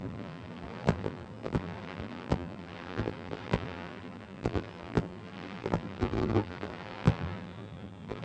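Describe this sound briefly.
Fireworks display.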